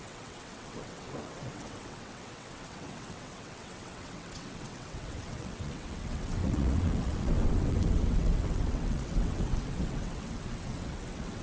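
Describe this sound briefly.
Steady rain with low rolling rumbles of thunder.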